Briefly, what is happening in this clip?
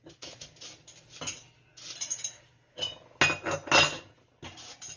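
Stainless steel canning funnel clinking against glass pint mason jars as dry lentils are poured through it: an irregular run of sharp metal-on-glass clinks and clatters, with short rushes of the lentils rattling into the jars.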